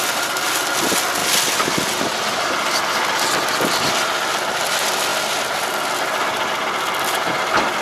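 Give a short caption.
Tractor engine running quietly at idle.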